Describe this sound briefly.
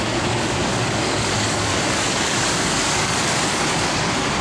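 Freight train of enclosed autorack cars rolling past, with a steady, unbroken noise of steel wheels on the rails.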